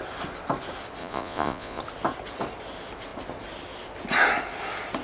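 Threaded plastic fittings with PTFE-taped threads being screwed by hand into a PVC tee, giving a scatter of small plastic clicks and creaks. A short breath, the loudest sound, comes about four seconds in.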